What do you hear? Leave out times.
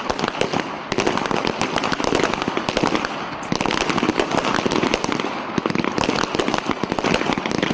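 Pistol gunfire from a line of shooters firing at once: many sharp shots overlap into a dense, continuous crackle.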